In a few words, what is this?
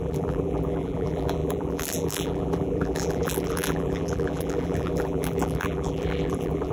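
lettuce crunching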